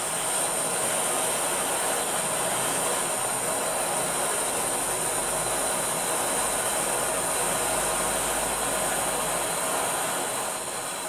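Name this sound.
gas torch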